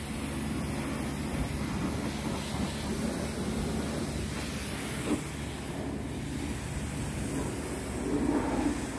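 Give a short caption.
High-pressure washer spraying water at a car wash: a steady hiss that starts abruptly, with a low steady hum underneath.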